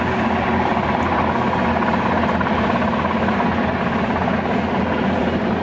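Heavy diesel engine of a fire and rescue truck running steadily, a low, even drone.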